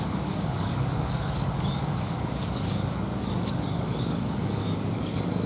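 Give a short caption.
Outdoor pond-side ambience.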